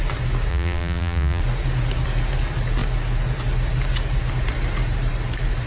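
Steady low rumble in the background, with faint scattered clicks of glossy photocards being handled and shuffled in the hands.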